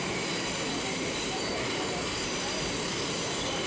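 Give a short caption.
A 1985 R62A subway car running through a tunnel, heard from inside the car: a continuous loud rumble of wheels on rail and rail-joint clatter.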